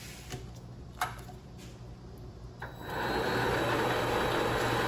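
Vevor MX400 mini lathe starting up: a few light clicks, one sharper about a second in, then about three seconds in the motor and spindle spin up quickly and run steadily.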